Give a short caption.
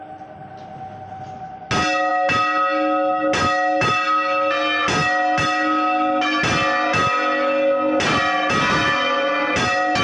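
Several church bells in a bell tower rung by hand from ropes.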